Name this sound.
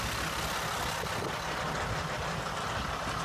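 diesel engine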